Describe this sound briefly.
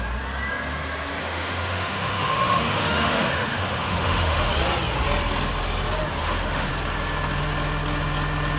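Dennis side-loading garbage truck's engine running and growing louder as it draws up, with its hydraulic lifting arm whining up and down in pitch as it raises and tips a bin.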